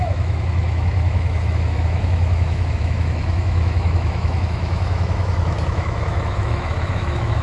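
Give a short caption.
Engine of a Mercedes-Benz double-decker coach running steadily with a low, even rumble.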